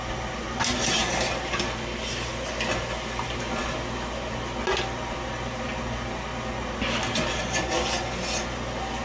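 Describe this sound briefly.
Wire skimmer scraping and clinking against a metal pot while blanched squash slices are scooped out of the water.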